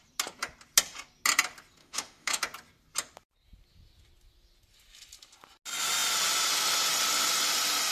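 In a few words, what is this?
drill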